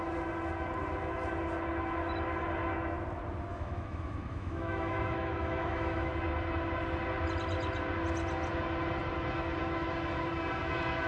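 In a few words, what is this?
train horn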